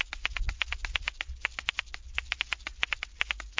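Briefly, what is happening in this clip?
A pair of asalato (kashaka) shakers played in a fast, steady rhythm.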